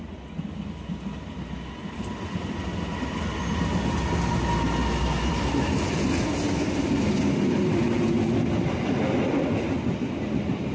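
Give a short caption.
Passenger train hauled by a CC 201 diesel-electric locomotive running through the station without stopping.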